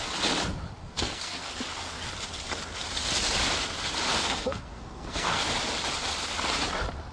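Polygon Siskiu T7 mountain bike's tyres rolling through a deep layer of fallen leaves, a continuous rustling crunch that drops away briefly three times, over a steady low rumble.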